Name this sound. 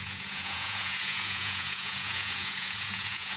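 frying chicken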